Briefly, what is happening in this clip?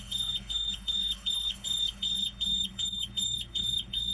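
Shelly Flood water-leak sensor sounding its alarm.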